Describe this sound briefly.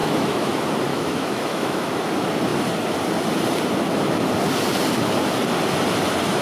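Mediterranean sea waves breaking and washing over a rocky shore.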